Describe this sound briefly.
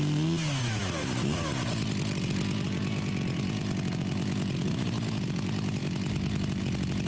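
Two-stroke chainsaw being started after sitting unused, with a carburettor that needs tuning. It fires in about eight quick loud bursts and dies.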